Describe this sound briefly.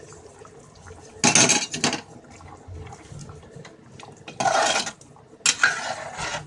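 Metal ladle knocking and scraping against a metal cooking pot while a thick chickpea curry is stirred.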